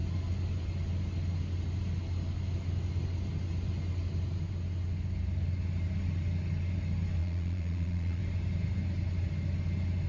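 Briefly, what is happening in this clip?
Boeing 777-300ER cabin noise heard from a window seat while taxiing: a steady low rumble from the GE90-115B engines at idle thrust, with a thin steady whine above it.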